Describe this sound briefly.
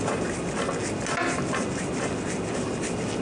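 Light metallic clicking and clinking of steel nuts being threaded onto the catalytic converter's flange studs.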